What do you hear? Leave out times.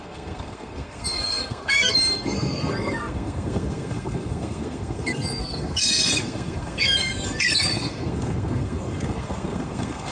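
A flock of gulls calling.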